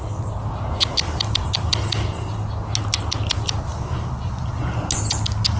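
Sharp, brief clicks in short irregular runs, several to a second, with pauses between the runs, over a steady low hum.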